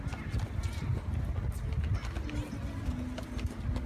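Irregular footsteps of people walking and a child running on a paved path up to an outdoor staircase, with faint voices in the background.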